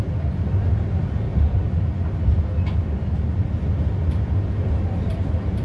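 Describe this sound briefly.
Steady low rumble of a funicular car running on its track, heard from on board, with faint muffled voices in the background.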